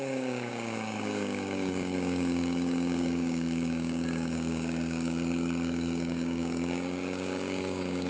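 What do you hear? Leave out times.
A portable fire pump's engine running hard and steady.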